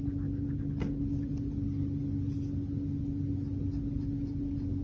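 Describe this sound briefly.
Pencil scratching on paper in quick sketching and shading strokes, faint, over a steady low hum.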